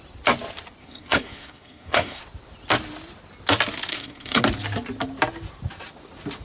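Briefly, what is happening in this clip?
A knife chopping green bamboo.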